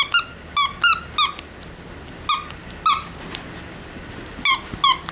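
Squeaker in a plush elephant toy squeaking as a puppy bites and chews it. There are about nine short, high squeaks, mostly in quick pairs, with quiet gaps between them.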